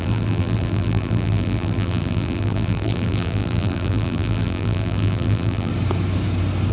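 A steady low hum, with a few faint taps and rustles as a cardboard gift box is turned in the hands.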